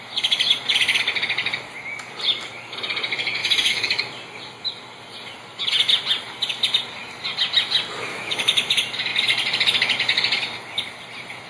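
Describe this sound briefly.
Eagle calls from a nest webcam, played through a laptop's speaker.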